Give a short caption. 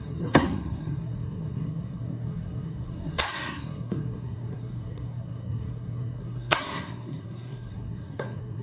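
Baseball bat striking pitched balls.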